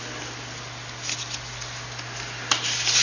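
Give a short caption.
Paper being handled.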